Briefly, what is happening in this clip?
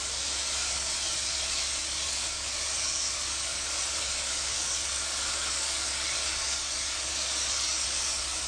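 NSW 59 class steam locomotive 5917 letting off steam in a loud, steady hiss that doesn't let up.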